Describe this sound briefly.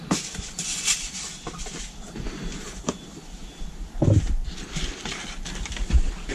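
Gloved hands rustling and pressing potting soil over the holes of a plastic seed tray, with scattered taps and knocks on the plastic tray.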